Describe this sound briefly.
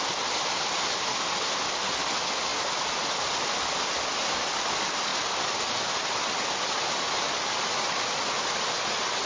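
Artificial rock waterfall: water cascading down a stepped pile of boulders into a pool, a steady, even rush of falling water.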